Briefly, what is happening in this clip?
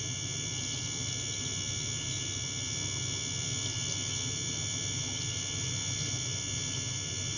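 Small electric liquid-circulation pump running steadily, a hum and buzz with several steady high whining tones above it, while it pushes water and air through a hose into the tank.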